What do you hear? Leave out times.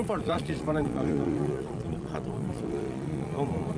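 A man's voice speaking in bursts over a steady low hum.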